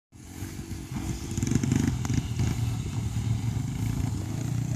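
Dirt bike engine revving as it rides the track, its pitch rising and falling with the throttle.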